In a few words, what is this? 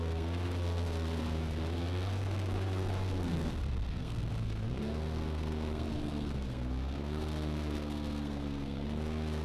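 ATV engine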